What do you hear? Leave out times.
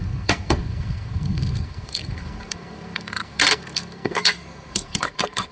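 Eggs tapped and cracked on the rim of a ceramic bowl with sharp single clicks.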